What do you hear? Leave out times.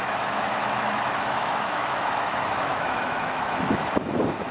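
A grapple truck's Caterpillar C7 diesel engine running steadily to drive the hydraulics while the grapple boom is worked. Irregular low rumbles of wind hit the microphone.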